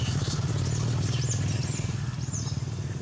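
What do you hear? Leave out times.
A motor vehicle engine running with a steady low hum that slowly fades.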